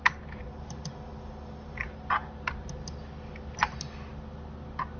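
Computer mouse and keyboard clicking irregularly, about a dozen clicks, over a faint steady hum; a low soft thump near the end.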